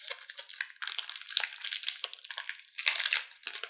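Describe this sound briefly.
Plastic piping bag full of small foam beads crinkling and crackling in the hands as it is squeezed and the beads are pushed out.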